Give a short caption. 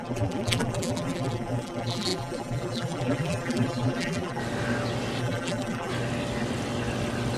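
Aerosol cans of shaving cream being sprayed onto paper plates in short hisses, over a steady machine hum with several held tones.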